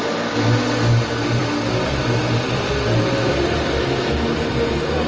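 Storm wind blowing hard across a ship's deck and rigging and buffeting the camcorder microphone: a loud, continuous rush with an uneven low rumble underneath.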